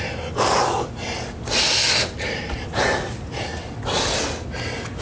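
A man breathing hard in forceful gasps about once a second, the loudest about two seconds in: he is out of breath from exertion during bear crawls.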